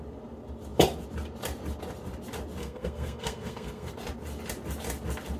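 Block of cheddar cheese being rubbed across a handheld grater: faint rasping strokes, about three a second, over a low hum. A sharp knock about a second in is the loudest sound.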